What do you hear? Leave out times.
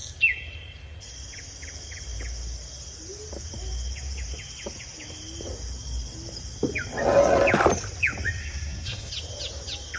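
Small birds chirping repeatedly.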